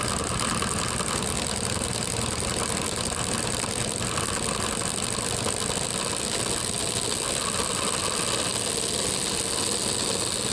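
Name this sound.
Stirling engine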